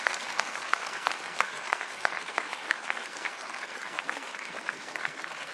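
Audience applauding: many hands clapping together, fading a little toward the end.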